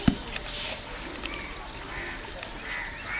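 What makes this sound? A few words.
crow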